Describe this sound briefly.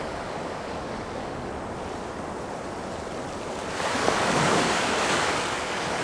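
Ocean surf.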